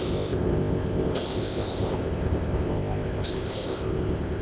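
Drag motorcycle engines idling with a steady low rumble, broken by three short hisses of air or spray, each about half a second long.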